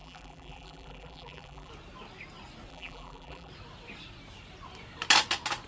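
Chickens clucking faintly in the background, with a short clatter of three or four sharp knocks near the end.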